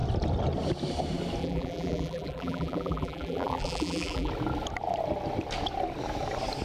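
Scuba regulator breathing underwater, heard through the camera housing: a hissing inhalation every two to three seconds over the steady rumble and gurgle of exhaled bubbles.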